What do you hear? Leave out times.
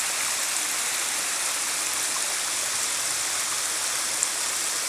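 A shallow creek running steadily over bare rock.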